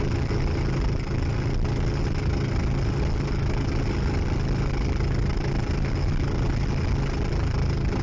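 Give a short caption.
A small boat's engine running loud and steady at constant speed, heard on board close to it. Water rushes and splashes along the hull underneath.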